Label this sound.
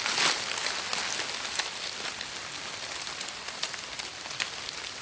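rain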